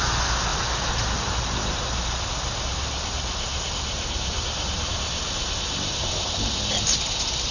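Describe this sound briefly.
A steady, high-pitched drone of insects.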